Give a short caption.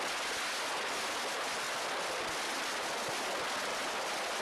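Strong hurricane wind blowing across a cellphone microphone.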